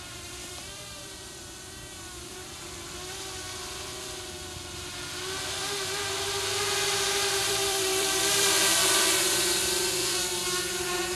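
Mini 250 quadcopter's four brushless motors (1806 2300KV) and 5030 propellers buzzing in flight, its pitch wavering up and down. It grows louder past the middle as the quad comes down closer, loudest about three quarters of the way in.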